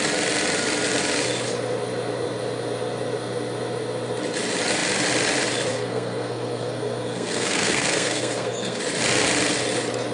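Industrial sewing machine stitching a satin ribbon onto fabric in four short runs, each a second or so long, with a steady motor hum in between.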